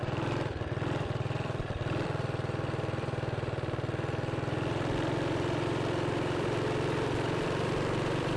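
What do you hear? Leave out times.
Small petrol engine of a motorized bicycle running steadily while the bike is ridden, its note swelling and easing a few times with the throttle.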